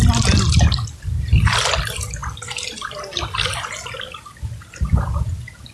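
Small waves lapping and splashing at the sandy shoreline in irregular washes, loudest in the first two seconds, over a low, gusty rumble of wind on the microphone.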